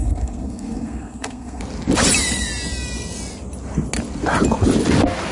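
Baitcasting fishing reel whirring for about a second, its whine falling in pitch as the spool runs, followed by several clicks and knocks of the reel and rod, the sharpest one near the end.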